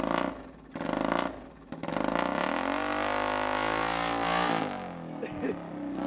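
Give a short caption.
Straight-piped 110cc Chinese quad's single-cylinder four-stroke engine revving under heavy load in thick mud.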